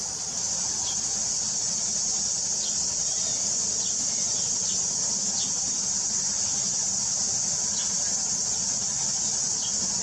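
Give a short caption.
Steady high-pitched drone of an insect chorus, unbroken throughout, with a few faint short chirps scattered through it.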